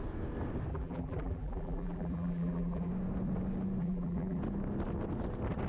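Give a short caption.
Porsche 718 GT4's flat-six engine pulling hard on track, heard inside the cabin with heavy wind and road noise.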